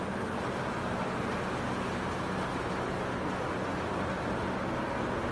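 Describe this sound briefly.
Steady rushing of large electric drum fans running, with a low hum under it.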